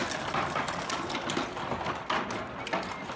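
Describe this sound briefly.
Hard plastic wheels of a child's ride-on tricycle rolling over concrete pavers, a steady rattling clatter with scattered sharp clicks.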